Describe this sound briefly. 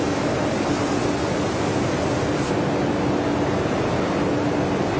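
Veneer splicer machine running: a steady mechanical hiss with a constant low hum.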